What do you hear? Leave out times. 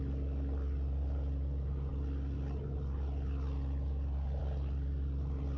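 A ferry's engine droning steadily under a hiss of water and wind.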